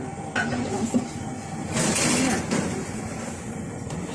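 Metal baking tray knocking and scraping against the oven rack as it is slid into the oven, with a few light clanks and one longer, louder scrape near the middle.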